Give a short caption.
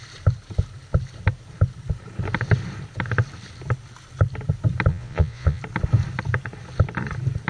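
Plastic fishing kayak pushing through open-sea chop: water slapping and splashing against the hull in quick, irregular knocks over a steady low rumble.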